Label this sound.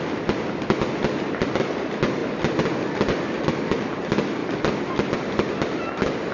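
firecrackers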